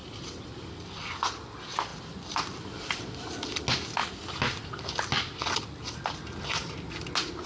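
Basketball bouncing: a string of irregular sharp thumps, the three loudest a little past the middle.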